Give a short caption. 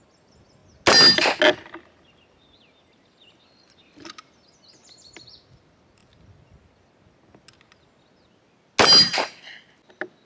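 Metallic clicks and rattles of a Mauser C96 pistol's action being worked by hand on a cartridge that is getting stuck.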